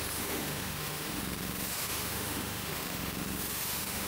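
Himalayan cat purring faintly, the low purr swelling and easing in stretches of about a second, while a bristle brush strokes through the long fur on its head.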